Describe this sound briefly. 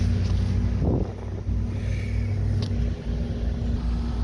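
Hands handling wiring and metal fuel-system fittings.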